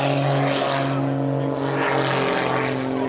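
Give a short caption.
Aerobatic propeller plane's piston engine running hard overhead during a smoke-trailing display.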